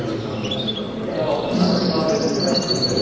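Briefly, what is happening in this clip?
Caged finches chirping in short, high calls.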